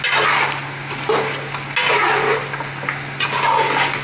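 Metal spoon stirring and scraping through a wet mixture of lamb, tomato and yogurt in a stainless steel cooking pot, in irregular swishes with a few sharp clinks against the pot. A steady low hum runs underneath.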